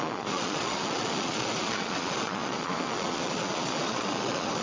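Steady, dense mechanical noise of a car-body assembly line, with a few faint knocks.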